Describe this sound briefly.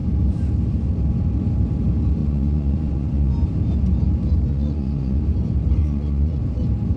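Steady low rumble of an Airbus A350's jet engines and airflow heard inside the cabin while the airliner climbs after takeoff.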